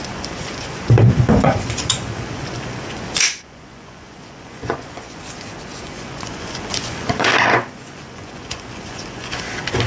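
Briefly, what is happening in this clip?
Hands working jute-cord ribbons.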